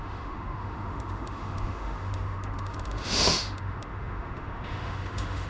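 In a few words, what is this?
fishing reel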